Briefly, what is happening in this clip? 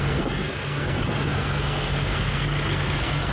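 Road vehicle engines, a truck's among them, running steadily at close range in street traffic.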